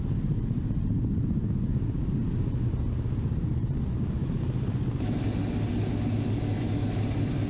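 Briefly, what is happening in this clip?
Attack helicopter in low flight, heard from a camera on board: a steady, dense rumble of rotor and engines mixed with wind noise.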